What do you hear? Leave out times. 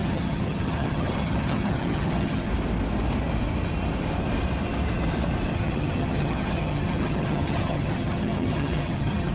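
Freight cars of a manifest train rolling past: a steady rumble of steel wheels on rail, with scattered clicks as the wheels pass over the rail joints.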